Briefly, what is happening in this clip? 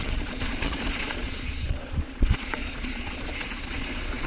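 Mountain bike on a dirt singletrack: tyres rolling and crunching over the trail, wind buffeting the microphone, and scattered sharp clicks and knocks from the bike over bumps.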